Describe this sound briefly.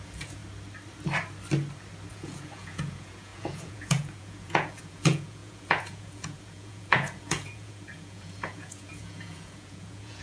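Knife blade cutting through soft dough and tapping the wood-grain counter beneath.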